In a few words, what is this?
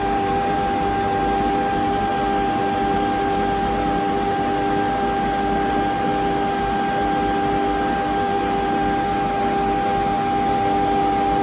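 hum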